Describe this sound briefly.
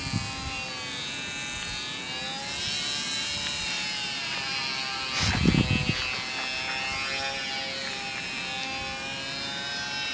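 Electric motor and propeller of a ParkZone T-28 Trojan RC plane whining in flight, the pitch slowly rising and falling as it manoeuvres.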